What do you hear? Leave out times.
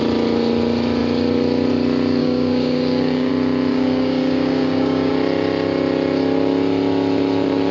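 Drag racing car's engine held at high, steady revs.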